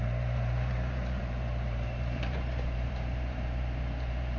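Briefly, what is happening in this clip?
A Tatsuo excavator's diesel engine running steadily.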